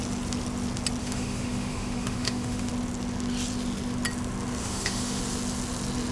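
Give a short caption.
Food frying and sizzling in a wok as it is stirred, with scattered light clicks.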